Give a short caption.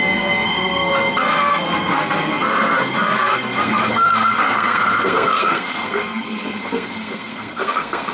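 E231-series electric train heard from inside the car, running on rails with its inverter motor whine sliding in pitch over the rumble of the wheels.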